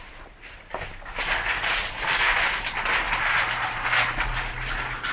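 Thin plastic window-tint film rustling and crinkling as it is handled and lifted, a rough crackly noise that swells about a second in and runs on with irregular peaks.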